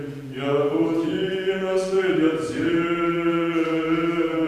Academic Church of the Holy Trinity at Iconographic School in Bielsk Podlaski. Divane Liturgy - fragments, celebrated by o.Leoncjusz Tofiluk, singing Marek
Bielsk Podlaski, Poland